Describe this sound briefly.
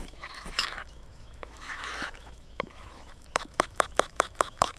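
Knife chopping on a cutting board.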